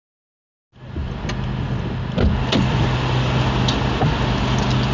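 Vehicle engine idling with a steady low hum inside the cab, starting about half a second in. Several sharp clicks and knocks are heard over it.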